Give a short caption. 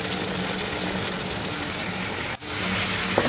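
Ground spice paste frying in oil in a wok with a steady sizzle, a wooden spatula stirring it; the paste is being sautéed until the oil separates.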